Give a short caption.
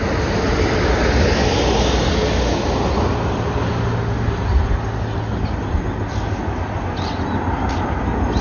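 Outdoor road traffic.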